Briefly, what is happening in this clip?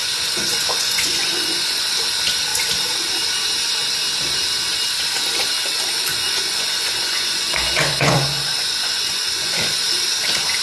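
Water running steadily from a tap while a person splashes and rubs their face with soapy hands.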